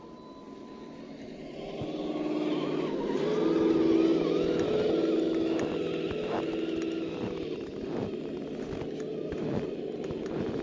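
Electric motors and gear drivetrains of 1/8-scale RC crawler trucks whining as they drive through deep snow. The whine grows louder about one and a half seconds in and shifts in pitch with the throttle, with scattered clicks near the end.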